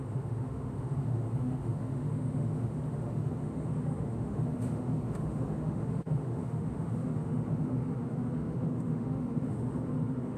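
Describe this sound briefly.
Road and engine noise of a car heard from inside the cabin while driving, a steady low hum.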